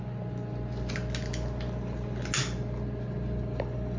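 Steady low room hum with scattered light clicks and taps from a server working at a dining table, one sharper click about two and a half seconds in.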